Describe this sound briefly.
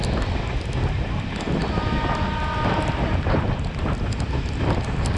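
Sri Lanka Railways Class S11 diesel multiple unit running at speed, heard from an open coach window: heavy wind buffeting over the rumble of the wheels on the track, with scattered sharp clicks.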